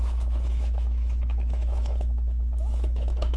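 Paper banknotes and a paper envelope rustling and crinkling as they are handled and slipped into a clear plastic binder pocket, over a steady low hum.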